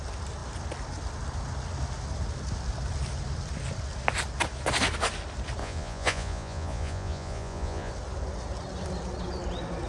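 Steady wind rumble on the microphone, with a few quick footfalls and shoe scuffs on a concrete tee pad about four and a half seconds in as a disc golfer runs up and throws a disc, and one more scuff a second later.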